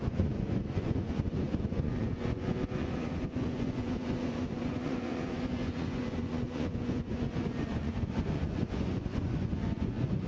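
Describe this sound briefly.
Sport bike engine running at steady road speed under a heavy rush of wind noise.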